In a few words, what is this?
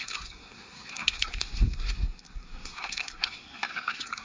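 bird, canoe paddle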